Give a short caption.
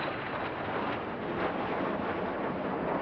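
Jet noise from a formation of five BAE Hawk T1 jets passing: a steady, dense rush of engine sound.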